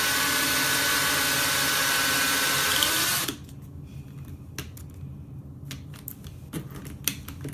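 Porter-Cable cordless drill running for about three and a half seconds with a steady whine, spinning a clamped length of 16-gauge wire to twist it, then stopping abruptly. A few faint clicks follow.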